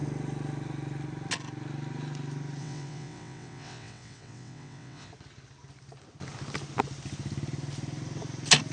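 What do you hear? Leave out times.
Small engine running steadily at low speed.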